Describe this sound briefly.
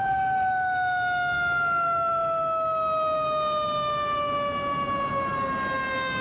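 Fire truck's mechanical Q-siren.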